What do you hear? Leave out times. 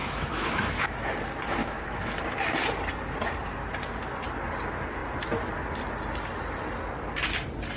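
Cardboard packaging being opened by hand: a seal sticker peeled, flaps lifted and a boxed cordless vacuum slid out, giving scattered taps, scrapes and rustles of cardboard and plastic film with a few sharper knocks.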